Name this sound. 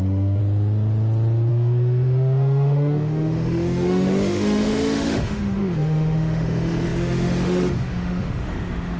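car engine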